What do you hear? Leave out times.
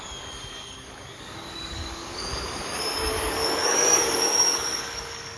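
Electric ducted fan of an RC hydroplane whining as it is throttled up.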